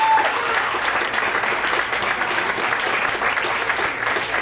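Audience applauding: many hands clapping in a dense, steady patter, with a brief voice heard right at the start.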